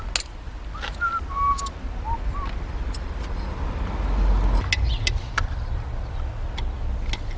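A few whistled notes, then scattered light metallic clicks and taps as a new car battery is set into its tray and its terminals and hold-down are handled, over a steady low rumble.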